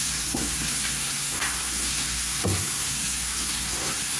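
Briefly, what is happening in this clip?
Tofu cubes, broccoli and mushrooms sizzling steadily in oil on a hot electric griddle, with a few light knocks.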